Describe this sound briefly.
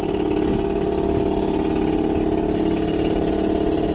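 Traffic and road noise while driving.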